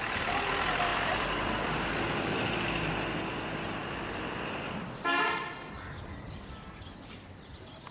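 Road traffic: the rush of a passing vehicle swells and fades, then a vehicle horn gives one short toot about five seconds in, the loudest sound.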